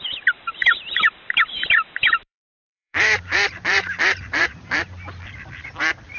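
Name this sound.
duck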